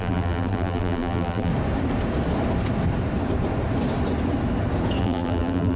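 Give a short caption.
MBTA Red Line subway car running at speed, a loud, steady rumble of steel wheels on the rails heard from inside the car.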